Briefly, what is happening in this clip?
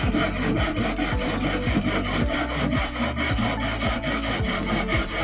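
Hand saw cutting through a wooden plank in steady, even back-and-forth strokes.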